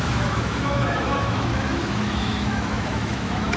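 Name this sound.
background noise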